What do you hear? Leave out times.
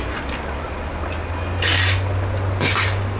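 Metal spoon scooping cooked rice out of a large aluminium basin, scraping and clinking against the metal, with four louder strokes spread through.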